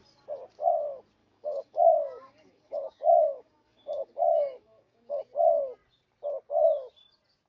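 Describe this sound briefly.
Spotted dove (terkukur) cooing as a lure call.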